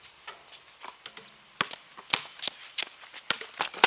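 Basketballs bouncing on a concrete court in an irregular scatter of sharp thuds, with running footsteps; the loudest bounce comes about four seconds in.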